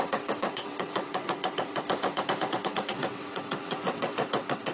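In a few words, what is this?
hammer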